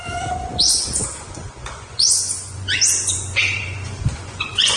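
Baby macaques giving short, high-pitched squeaks, about five of them a second or so apart.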